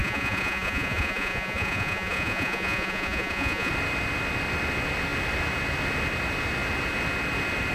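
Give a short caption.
Electric brushless motor (Propdrive 2836, 2200 kv) and propeller of a Bixler foam plane in cruise, heard from an onboard camera: a steady high whine over rushing air noise.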